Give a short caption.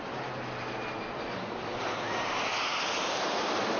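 A Tucano turboprop and a de Havilland Vampire jet passing overhead, their engine whine falling in pitch as they draw away.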